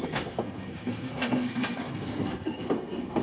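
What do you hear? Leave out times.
Indian Railways LHB passenger coaches rolling past close by. The wheels clack over rail joints in frequent, uneven clicks.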